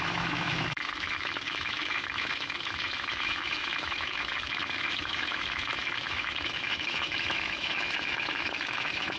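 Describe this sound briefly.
Whole yellowfin tuna deep-frying in hot oil in a large aluminium wok.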